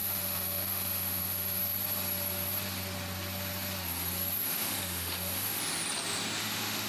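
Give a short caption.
Heavy diesel excavators running.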